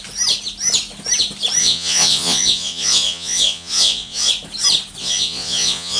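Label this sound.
chick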